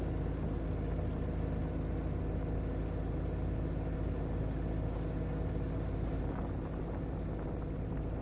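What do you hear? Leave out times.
Small utility vehicle's engine running steadily under way, a constant low drone with a steady engine tone.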